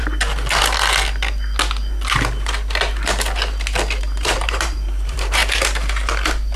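Irregular clicks and crinkles of a clear plastic blister case being handled on the bench, with a multimeter resting in it, over a steady low hum.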